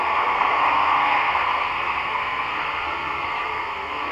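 Steady hiss like radio static, a little stronger about a second in and then easing off.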